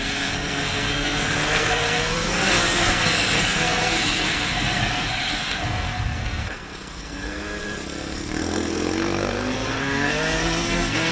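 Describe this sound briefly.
Enduro dirt bike engine revving hard through the gears, its pitch climbing and dropping with each shift, with wind rushing over the camera microphone.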